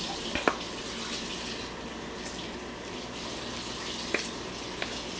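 Vegetable broth simmering steadily in an enameled cast-iron Dutch oven. A few light clicks, about half a second in and again near the end, come from a wooden spoon scraping canned crab meat out of the tin.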